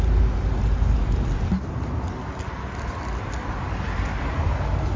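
Low rumble of a motor vehicle running nearby, easing off about one and a half seconds in.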